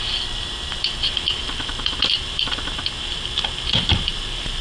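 Scattered light clicks and taps from handling a Bosch 12-volt lithium-ion impact driver, with a duller knock about four seconds in as its bit is set on a screw head.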